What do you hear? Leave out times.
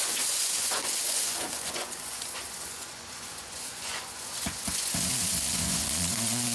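Plastic and metallic-foil deco mesh rustling and crinkling as it is handled and pushed into a wreath.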